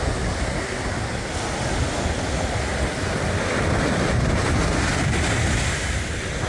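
Sea waves breaking and washing up a sandy beach, with wind buffeting the microphone. The noise surges louder about four seconds in, then eases.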